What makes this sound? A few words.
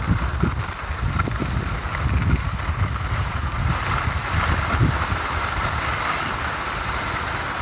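wind noise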